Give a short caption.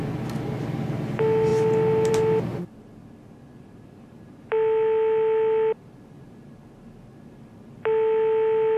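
Telephone ringback tone heard on a call.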